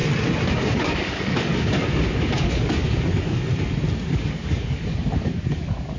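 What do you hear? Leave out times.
Four-wheeled goods wagons and a brake van rolling past on jointed track.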